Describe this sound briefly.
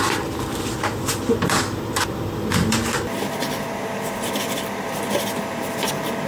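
Scattered sharp knocks and clicks as raw pork is cut and handled on a plastic cutting board.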